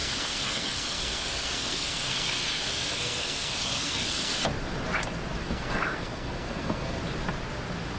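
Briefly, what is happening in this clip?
A high-pressure water hose nozzle sprays a yellowtail fillet on a cutting board, rinsing off the blood: a loud, steady hiss of spray.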